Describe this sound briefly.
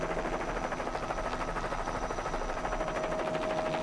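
Steady, loud drone of a helicopter heard from inside the cabin.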